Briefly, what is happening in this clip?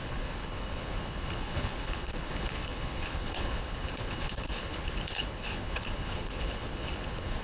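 Scissors snipping through a foam-backed rubber stamp sheet: a series of irregular short snips and clicks as the blades close, several in quick succession.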